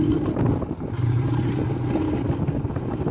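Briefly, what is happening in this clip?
Royal Enfield Himalayan's 411 cc single-cylinder engine running at a steady, moderate speed, its note swelling and easing a little with the throttle, with tyre noise from a dirt track.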